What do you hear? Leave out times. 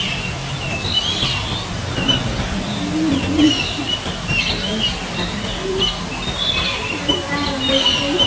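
Small birds chirping and calling in the background: many short, high calls scattered throughout, with a few lower notes mixed in.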